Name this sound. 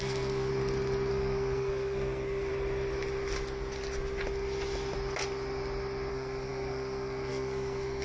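electrical hum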